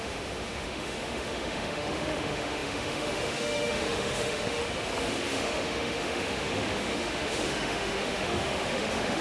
Mechelen, Belgique - Mechelen station
The Mechelen station. In first, a walk in the tunnel, with announcements about a train blocked in Vilvoorde. After on the platforms, a train leaving to Binche, a lot of boy scouts shouting ! At the end, a train leaving to Antwerpen, and suddenly, a big quiet silence on the platforms.